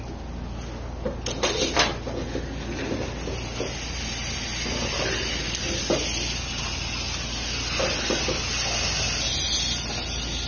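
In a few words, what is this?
dental equipment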